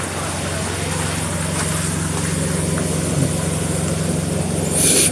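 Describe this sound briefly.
Steady low hum of honey bee colonies at a crowded hive entrance.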